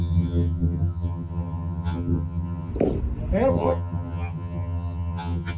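A pitched baseball smacking into the catcher's mitt: one sharp pop about halfway through, followed by a brief shouted call.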